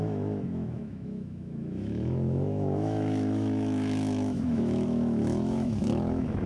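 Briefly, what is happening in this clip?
Can-Am Renegade 800X ATV's V-twin engine revving under hard throttle.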